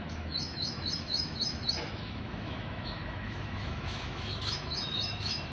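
A small bird chirping in quick runs of short, high notes, one run about half a second in and another near the end, over a steady low background hum.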